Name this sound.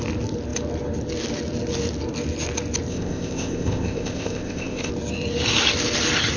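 handling noise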